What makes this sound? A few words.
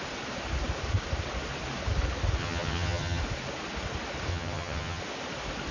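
stream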